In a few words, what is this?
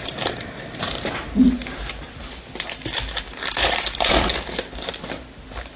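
card pack wrapper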